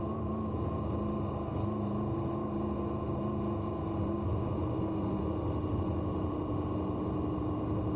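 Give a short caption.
Dirt-track race car's V8 engine running at low, steady speed, picked up close at the air cleaner so the intake is prominent.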